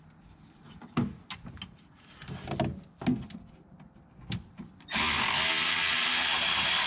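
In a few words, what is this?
power drill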